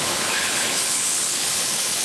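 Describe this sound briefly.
Thermoforming machine line running: a loud, steady machine hiss with a faint held whine.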